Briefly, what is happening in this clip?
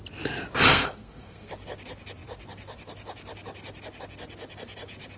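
Paintbrush rubbing on paper in quick short strokes, blending dry dark powder pigment into a painted wing: a soft, rapid, rhythmic scratching.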